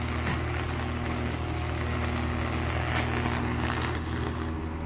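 High-voltage electrical arc crackling and hissing as it burns through wet wood between two nail electrodes, over a steady low electrical hum from the transformer. The crackle stops abruptly about four and a half seconds in, and the hum carries on.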